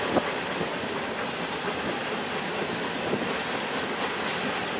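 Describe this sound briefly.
Freight train of hopper cars rolling past on the main line: a steady rumble of wheels on rail, with occasional sharp clicks as wheels cross rail joints.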